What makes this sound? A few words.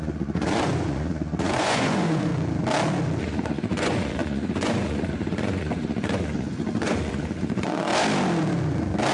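motorcycle exhaust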